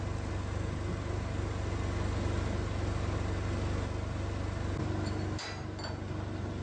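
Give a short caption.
A machine's engine running steadily while chain-hung concrete wall panels are set into place.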